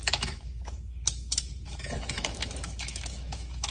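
About a dozen light, irregular clicks and taps from hand work on parts under a car.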